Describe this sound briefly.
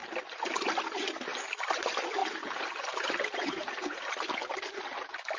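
Gold pan being shaken and swirled under shallow creek water, water sloshing and trickling over its rim as the gravel is washed down.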